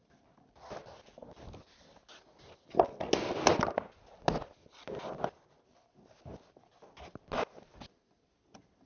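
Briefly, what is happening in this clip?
Vinyl flooring planks being laid and clicked together on a wood subfloor, with scattered knocks and taps.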